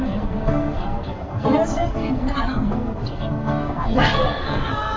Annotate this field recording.
A woman plays a guitar and sings on a terrace full of people. People heckling at a drunk person trying to take a piss from the docks in front of hundreds of people, eventually applauding him for the effort. Zoom H5 with default X/Y module.